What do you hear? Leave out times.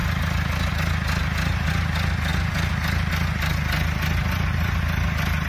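Massey Ferguson tractor's diesel engine idling steadily at an unchanging pitch.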